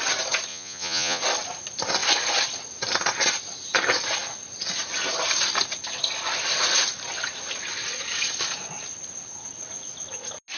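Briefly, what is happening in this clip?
Hands scraping and scooping wet soil and gravel in irregular strokes, over a steady high hiss.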